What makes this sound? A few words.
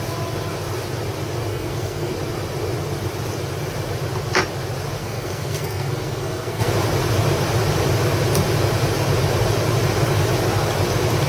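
angle grinder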